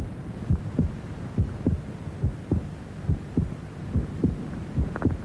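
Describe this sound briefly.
A heartbeat beating steadily and evenly over a low hum.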